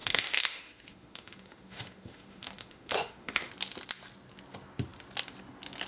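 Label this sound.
slime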